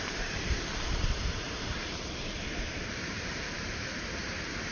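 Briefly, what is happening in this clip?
Steady rush of river water.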